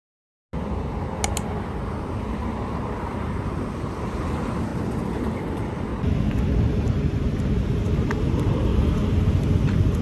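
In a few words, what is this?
street traffic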